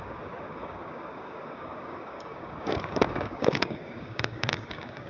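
Ballpoint pen writing on ruled notebook paper over a steady hiss; from about two and a half seconds in, the pen strokes come as a run of quick, sharp scratches.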